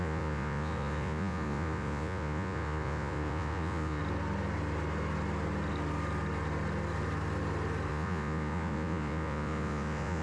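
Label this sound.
lawn mower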